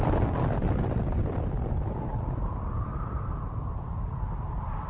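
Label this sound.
explosion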